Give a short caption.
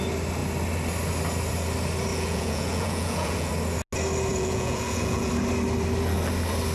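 Tata Hitachi crawler excavator's diesel engine running steadily under load as it digs and swings, with a steady whine over the low engine drone. There are a few short knocks and clanks.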